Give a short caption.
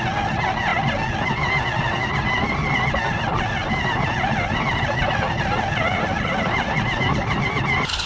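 Small 1/20-scale dual-motor RC truck's electric motors and gearboxes whining as it drives over grass, the pitch rising and falling with the throttle.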